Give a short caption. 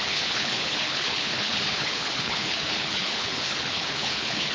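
Heavy rain pouring steadily, a dense, even hiss of rain falling on pavement and ground.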